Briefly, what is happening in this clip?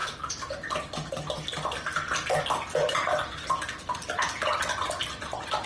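Wire whisk beating eggs in a glass mixing bowl: quick, steady strokes, with rapid clicks of the wires against the glass and a wet sloshing of the eggs.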